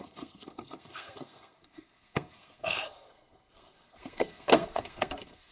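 Felt-covered plastic trunk trim panel and its clips being pried and handled: scattered small clicks and rustling, a sharp knock about two seconds in, and a cluster of louder knocks and scraping near the end.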